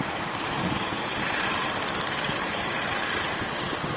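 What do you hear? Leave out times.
Fishing boats' engines running steadily under the rush of surf and wind.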